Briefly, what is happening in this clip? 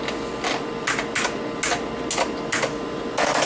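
Keystrokes on the Acer 910's keyboard: scattered single key clicks.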